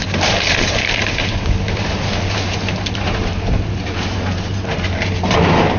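A demolition machine's engine running steadily while it tears into the building, with crackling and clattering debris about half a second in and a louder crash of falling material just before the end.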